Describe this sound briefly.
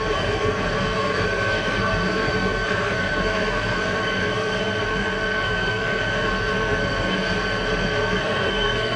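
MiG-15 jet engine running steadily on the ground, a constant high whine over a rumble.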